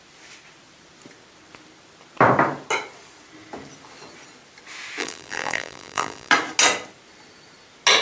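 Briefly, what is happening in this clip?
Metal ladle knocking and clinking against a large aluminium pot and a bowl while thick rice pudding is ladled out. There are scattered sharp clinks.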